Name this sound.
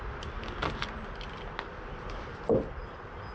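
knocks, bird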